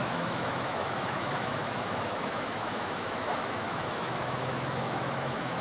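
Soča river water rushing in a steady, even hiss that does not change.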